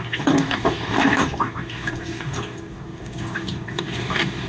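Scattered light clicks and taps from a hand feeling around the open thermostat housing on the engine, with a few sharper ones in the first second and a half and fainter ticks near the end.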